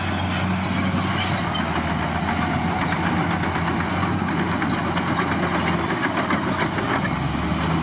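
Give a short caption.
Komatsu D53P bulldozer's diesel engine running steadily under work.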